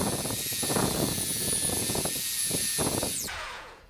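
A power drill spins a Magic Ball bore cleaner, its wire brush scrubbing inside shotgun barrels at the chamber end and forcing cones: a steady high whine over rough scrubbing and rattling. Near the end the drill stops and its whine drops away.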